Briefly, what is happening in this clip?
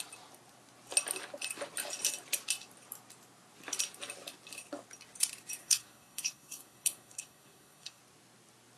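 Metal spinnerbait blades and wire arms jingling and clinking as the lure is handled, in irregular bursts of light metallic ringing with short pauses between.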